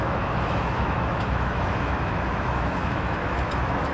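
Steady low outdoor background rumble with a few faint light clicks.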